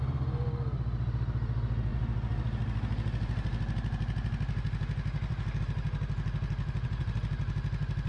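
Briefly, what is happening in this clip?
VOGE motorcycle engine idling steadily.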